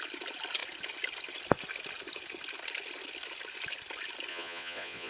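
Small river water trickling steadily, with a single sharp click a little under one and a half seconds in.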